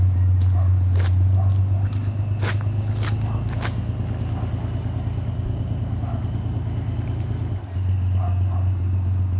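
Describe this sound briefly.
Barge's diesel engine running with a steady low drone while it manoeuvres to turn round.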